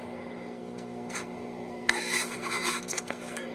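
Rubbing and scraping handling noises in a few short bursts, the longest about one and a half seconds in and lasting over a second, over a steady low electrical hum.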